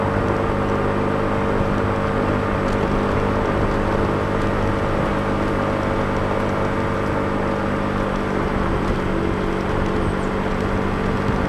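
Small motor scooter's engine running steadily while riding along a paved road, with a low rumble of wind and road noise underneath; its note shifts a little about eight and a half seconds in.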